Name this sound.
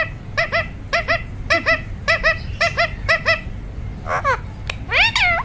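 parakeet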